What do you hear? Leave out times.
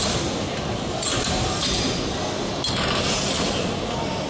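Stationary mill steam engine running slowly: the 1903 Burnley Iron Works cross-compound Corliss-valve engine.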